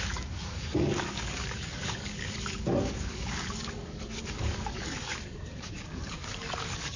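Hands crushing dry, gritty crumbly chunks over a basin of water: a continuous grainy crunching and trickle of falling grit, with two louder plops about one and three seconds in as bits drop into the water.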